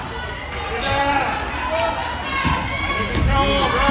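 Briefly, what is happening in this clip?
Basketball being dribbled on a hardwood gym floor amid the talk and shouts of players and spectators.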